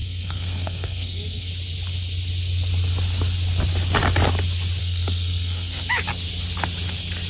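Steady high-pitched hum of an insect chorus in woodland, with a brief rustle of handling about halfway through.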